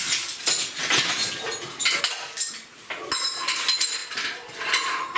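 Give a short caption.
Steel parts of a shop engine hoist clanking and clinking as it is set up: the boom moved and pinned and the lifting chain rattling, in a dense run of knocks and clinks.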